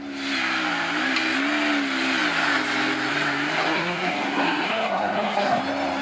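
Lifted Jeep 4x4 pickup's engine revving up and down as its tyres spin through loose dirt. A loud rush of spinning tyres and spraying dirt comes in about half a second in, and the sound cuts off suddenly near the end.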